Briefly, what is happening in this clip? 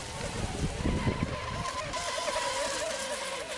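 Racing RC monohull boats running at full speed: a high motor whine that wobbles up and down in pitch as the hulls skip over the water, over a steady hiss.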